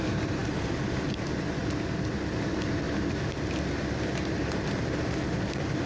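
Muddy floodwater rushing in a steady, even torrent, with a few scattered sharp ticks over it.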